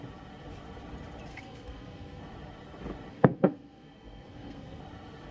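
Two sharp knocks on a hard surface in quick succession about three seconds in, a fainter tap just before them, over low steady room noise.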